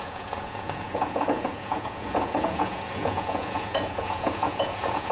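Chopped onions, garlic, green chillies and curry leaves sizzling in hot oil in a pressure pan, while a spatula stirs them with irregular scraping clicks against the pan.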